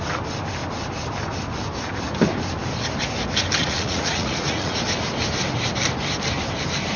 Tallinn, Harju
workers cleaning the wooden park benches with sandpaper